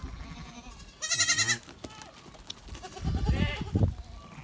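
Goats and sheep in a mixed flock bleating: one high, wavering bleat about a second in and a lower one about three seconds in.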